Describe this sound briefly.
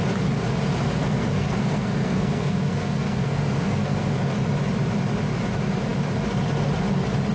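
Loud, steady rush of airflow around an aerobatic glider's cockpit as it dives to build speed for a figure.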